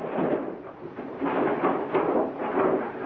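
Scuffle of a fistfight between two men: irregular rough noise of bodies struggling and blows, with a sudden loud hit near the end.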